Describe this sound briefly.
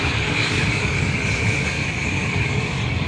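PKP Intercity passenger carriages rolling past on the track, with a steady low rumble of wheels on rails.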